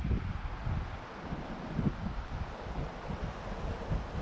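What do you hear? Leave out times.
Wind buffeting the camera microphone in irregular gusts, over the steady wash of surf breaking on the beach.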